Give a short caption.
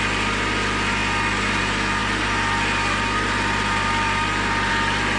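Compact loader tractor's engine running steadily at an even throttle while the tractor drives along.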